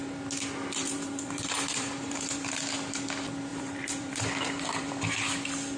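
Light, irregular clicks and crinkling as a soldering iron tip is slipped out of its clear plastic sleeve and handled, over a faint steady hum.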